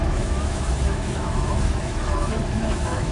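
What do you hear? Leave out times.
Steady low rumble of a moving passenger train heard inside its compartment, with faint sound from the compartment's wall radio speaker as its volume knob is turned.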